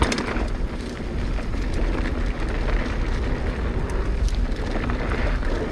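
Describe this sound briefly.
Mountain bike riding fast down dirt singletrack: wind rumbling on the microphone over tyre noise and the rattle of the bike, with a few sharp knocks as it goes over bumps.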